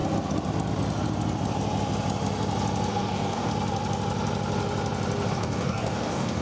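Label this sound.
motorcycle engine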